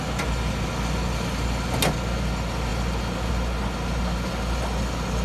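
Sharp clunks about two seconds in and again near the end, which fit the Cessna 208 Caravan's inertial separator vanes being switched between normal and bypass, over a steady low machine hum.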